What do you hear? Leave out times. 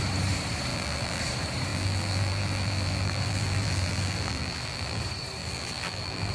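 Night insects calling in a steady high-pitched chorus, over a low rumble that swells and fades, with a few faint pops from the campfire.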